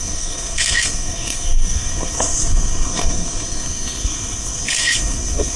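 Grass rustling twice in the hands as a clump of wild grass is gathered and braided, with a few light clicks, over a steady high insect drone.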